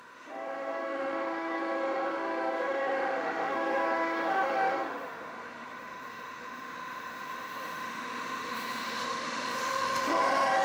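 Air horn of a CSX GE ES44AH freight locomotive sounding one long chord about half a second in, lasting about four and a half seconds. Then the rumble of the approaching train grows louder, and the horn sounds again, louder, near the end as the locomotives draw close.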